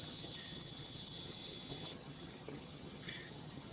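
A steady, high-pitched chorus of insects buzzing that cuts off suddenly about two seconds in, leaving a fainter insect hum.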